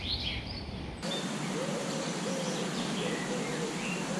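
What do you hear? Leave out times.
Outdoor birdsong: small birds chirping and trilling, and after an abrupt change in the background, scattered bird calls with a low, repeated call beneath them.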